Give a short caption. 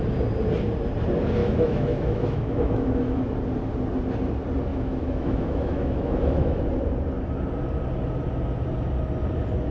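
Tokyo Metro 7000 series electric train with Hitachi IGBT-VVVF control running, heard inside the passenger car: a steady rumble of wheels on rail with faint steady humming tones from the drive, at changing pitches.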